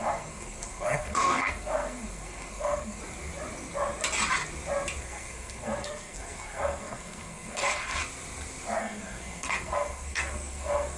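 Squid balls deep-frying in hot oil in a metal wok, sizzling, while a plastic slotted spatula stirs them with short scrapes and taps against the pan every second or so.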